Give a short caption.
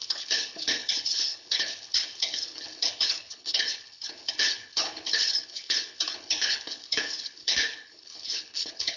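A spatula stirs and scrapes sliced onion, shallots, garlic and ginger around a stainless steel pot in a rapid, continuous run of metallic clinks and scrapes. Beneath them the oil sizzles steadily as the aromatics sauté.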